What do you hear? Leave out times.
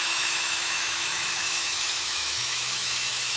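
A Makita 110-volt, 450-watt electric hedge trimmer with a 70 cm blade runs steadily at full speed, its reciprocating blades giving a loud, even buzz.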